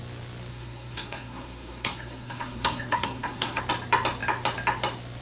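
Steady low electrical hum and faint hiss from a blank VHS tape playing back. A soft thump right at the start, then a run of sharp, irregular clicks from about half a second in that quickens to about five a second and stops near the end.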